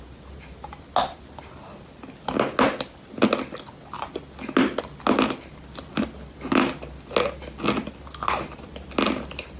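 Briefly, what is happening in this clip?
A bar of wet multani mitti (fuller's earth clay) being bitten and chewed close to the mouth.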